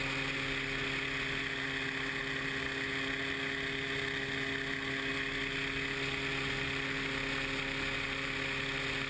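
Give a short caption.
Paramotor engine and propeller running steadily at an almost constant pitch, as at steady throttle in flight.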